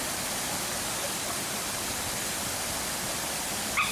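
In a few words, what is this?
bird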